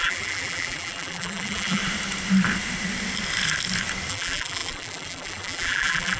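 Underwater sound picked up by a Water Wolf line camera on the seabed: a muffled rumble of moving water, with a few ticks and knocks, the sharpest about two and a half seconds in, as the camera shifts against the sand and shingle.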